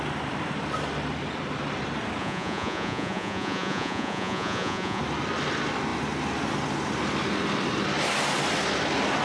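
Steady rumble of idling semi-truck diesel engines and truck-stop traffic, with wind on the microphone. A short hiss about eight seconds in.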